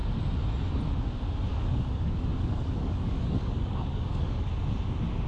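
Steady low rumble of a car driving along a street: tyre and road noise, with wind buffeting the microphone.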